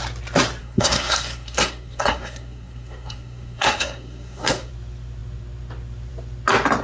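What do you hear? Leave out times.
Hand tools being handled and set down on a work surface: irregular clinks, clicks and knocks with a few brief rustles.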